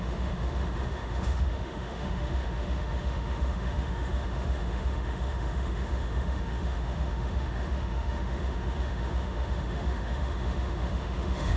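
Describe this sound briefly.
CSX freight train moving through a rail yard: a steady rumble of wheels on track.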